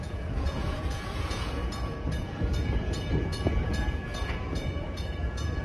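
Open-sided wooden-bench passenger coaches of a heritage train rolling slowly past on the track: a steady rumble of wheels on rail with regular light clicks a few times a second.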